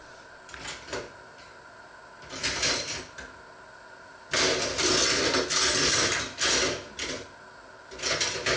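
Kitchen utensils and dishes clattering as they are handled, in several bursts. The longest comes about halfway through and lasts nearly three seconds.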